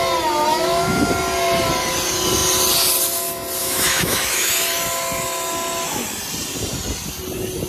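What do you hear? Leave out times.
Truck-mounted hydraulically driven Vanair 40 Tiger air compressor switched on and running.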